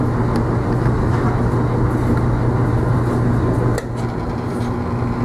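Tormek wet grinder switched on about three and a half seconds in: a click, then its motor running with a steady low hum. The hum sits over a steady background hum.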